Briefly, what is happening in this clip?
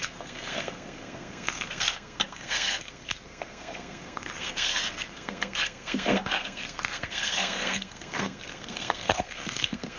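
A stick scraping and tapping irregularly in a cup as resin and catalyst are stirred together with Q-cell filler into a thick paste.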